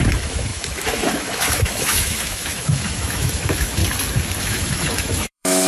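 Water sloshing and splashing in a plastic storage bin as a large dog climbs in and sits down, with wind rumbling on the microphone. Near the end the sound cuts out for a moment and a steady humming drone takes over.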